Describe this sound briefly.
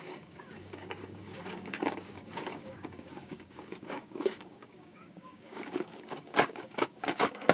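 Toy packaging being opened by hand: plastic and cardboard crinkling and tearing, with irregular clicks and knocks.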